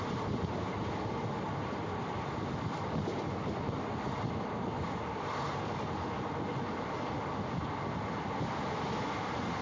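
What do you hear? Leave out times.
Passenger train running along the track, heard from on board: a steady rumble with the clickety-clack of the wheels on the rails.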